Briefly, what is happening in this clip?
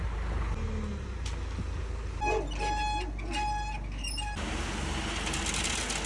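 Concrete mixer truck running, its drum turning while wet concrete churns and pours out down the discharge chute: a steady heavy mechanical noise with a low engine hum, shifting abruptly several times.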